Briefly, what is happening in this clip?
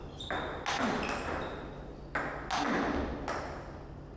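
Table tennis ball clicking off rubber paddles and bouncing on a Donic table in rallies: sharp pocks in quick irregular runs, separated by short pauses between points.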